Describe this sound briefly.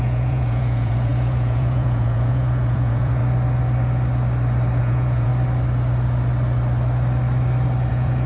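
Heavy machinery engine running steadily with a constant low drone.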